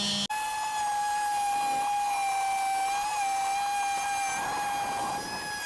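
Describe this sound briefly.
Handheld electric circular saw (a small marble-cutter type) cutting through an acrylic (mica) sheet. The motor's whine is loud and continuous, and its pitch drops and wavers as the blade is pushed into the cut.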